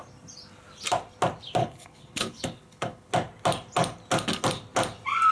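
Quick repeated taps on a 22 mm spanner, about three a second, starting about a second in, to break loose a tight fork top bolt. A short high ringing tone sounds near the end.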